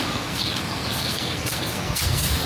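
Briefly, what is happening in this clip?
Outdoor pool-area ambience: a steady background murmur of distant voices, with scattered birds chirping and occasional light clicks.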